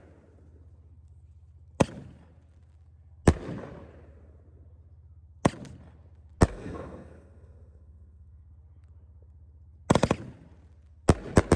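A consumer firework cake of so-called Tannerite shots going off shot by shot, loud sharp bangs every second or two, each trailing off in a rumbling echo, with quick clusters of three cracks near the end. It is a cake built for noise rather than for symmetrical breaks.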